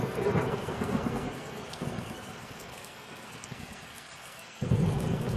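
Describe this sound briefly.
Steady heavy rain.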